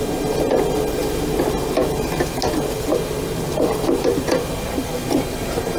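Hard plastic clicks and taps from the carburetor and air-filter base being handled and fitted onto a Briggs & Stratton 500E mower engine: about ten sharp clicks at irregular intervals, some in quick pairs.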